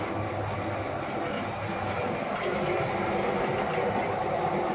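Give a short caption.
Sugarcane juice press running, its motor humming steadily while the grooved steel rollers crush a cane stalk.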